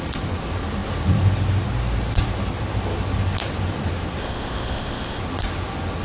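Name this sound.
magnet balls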